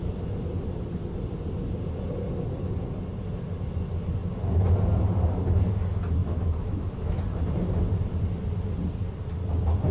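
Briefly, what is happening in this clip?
A VIRM double-deck electric train running, heard from inside the driver's cab: a steady hum and rumble of the moving train.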